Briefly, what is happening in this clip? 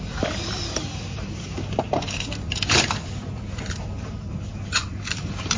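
Old paper photographs and letters being handled and shuffled: scattered short rustles and sharp clicks.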